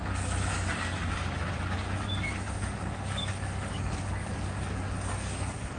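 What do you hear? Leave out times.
Crawler bulldozer's diesel engine running and working, its rumble swelling and easing with load, with the clank of its steel tracks.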